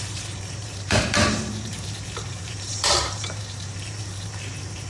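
Soaked rice tipped from a plastic strainer into a pot of boiling water, over the steady hiss of the boil. Three sharp knocks ring out, two close together about a second in and one about three seconds in.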